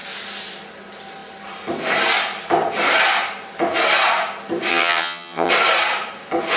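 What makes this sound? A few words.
block plane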